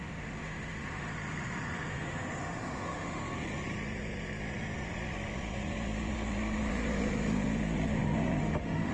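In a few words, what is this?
tractor engine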